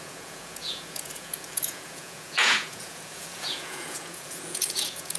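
Steel hook pick and tension wrench working the pin tumblers of a TESA TK6 euro cylinder: scattered small metallic clicks and scrapes, with one much louder sharp knock about two seconds in.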